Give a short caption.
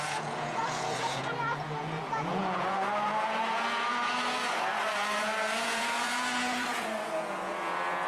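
Small hatchback autocross race cars running flat out, several engines revving hard, their pitch rising and falling again and again through the lap.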